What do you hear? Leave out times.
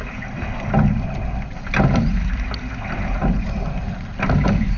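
Sculling shell under way at a steady stroke.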